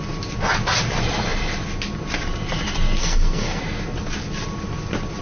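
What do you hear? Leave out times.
Trading cards being handled and flipped through by hand: soft rustles and a few light taps, with a faint steady hum underneath.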